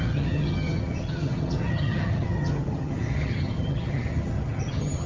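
Birds calling, many short pitched calls one after another, over a steady low background rumble.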